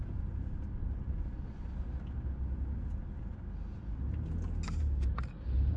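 Off-road vehicle moving slowly over a rough dirt trail: a steady low rumble, with a few sharp knocks about four and a half seconds in.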